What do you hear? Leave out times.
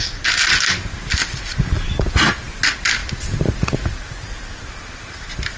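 Irregular clicks, clacks and knocks of hard plastic tool cases and tools being handled and set onto a small wooden wall shelf.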